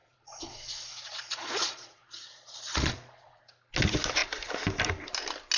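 Rustling and rubbing right against the camcorder's microphone as a body moves against the camera on the bed, with a single low thump about three seconds in and a dense crackling of handling noise from about four seconds on.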